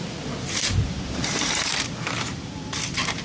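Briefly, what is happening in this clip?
Plastic packaging crinkling, with sharp clicks and taps as a cardboard phone box is handled.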